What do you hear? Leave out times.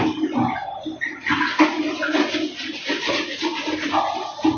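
Handheld shower sprayer spraying water into an emptied plastic toilet cistern as it is scrubbed by hand, a steady hiss and splash of spray on plastic.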